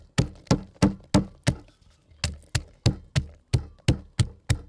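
A wooden pestle pounding garlic cloves in a mortar, about three sharp thuds a second with a brief pause about two seconds in.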